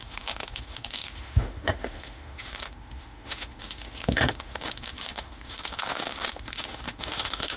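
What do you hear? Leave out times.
Clear cellophane wrapper of a 1981 Topps baseball card pack crinkling and tearing as it is peeled off a stack of cards, in irregular crackles with a few louder rips.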